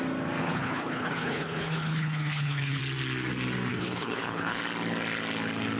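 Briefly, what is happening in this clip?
Propeller aircraft engine running steadily.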